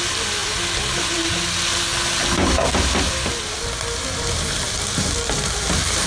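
Sliced onions sizzling in hot coconut oil in a pot, frying steadily while a wooden spoon stirs them. The spoon scrapes and knocks against the pot a few times about two to two and a half seconds in.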